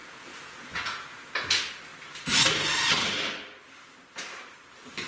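Knocks and rubbing against a wooden wall cabinet as it is worked on from inside: a few short knocks, and about two seconds in, one longer scrape lasting nearly a second.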